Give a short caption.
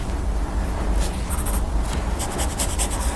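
Graphite pencil scratching on paper in short sketching and shading strokes, in clusters, over a steady low rumble.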